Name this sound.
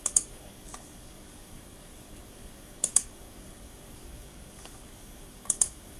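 clicks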